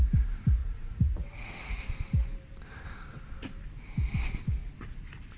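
A person breathing close to the microphone, with two breaths about two and four and a half seconds in, and soft low thumps from walking steps.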